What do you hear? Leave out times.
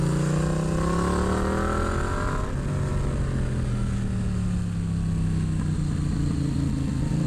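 Yamaha MT-07's parallel-twin engine under way, heard from the rider's seat. The revs climb in long rising sweeps and fall away again and again.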